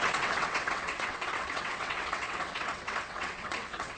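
Audience applauding, the clapping gradually dying away.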